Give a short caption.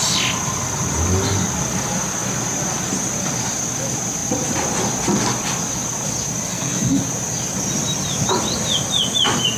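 Male curió (chestnut-bellied seed finch) singing.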